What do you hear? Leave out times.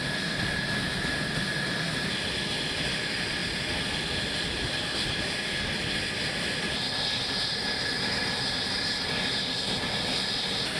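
F-16 fighter jet engines running on the flight line: steady, loud jet noise with a high-pitched whine over a rumble. The sound changes abruptly a few times.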